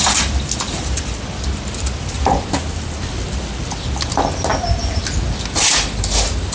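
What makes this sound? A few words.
water splashing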